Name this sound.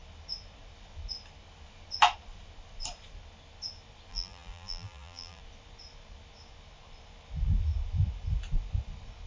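cricket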